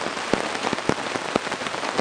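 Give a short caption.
Heavy rain in a tropical forest.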